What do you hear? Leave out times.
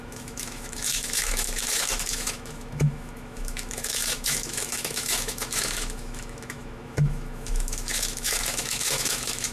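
Plastic wrapping of a trading card box and its card packs being torn and crinkled by hand, in irregular bursts with quiet gaps and a few sharp clicks.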